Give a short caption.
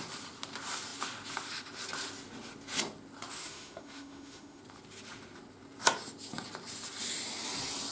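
A sheet of office paper being folded by hand on a wooden tabletop: soft rustling and rubbing as it is handled and the folds are pressed flat, with a few sharp ticks.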